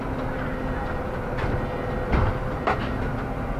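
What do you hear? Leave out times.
Solaris Urbino 18 articulated city bus under way, heard from inside: a steady low rumble of the drivetrain and tyres with body rattles and a few sharp knocks.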